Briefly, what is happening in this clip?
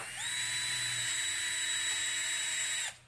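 JR Kawasaki CD12V 12-volt cordless drill boring into a block of wood with a twist bit.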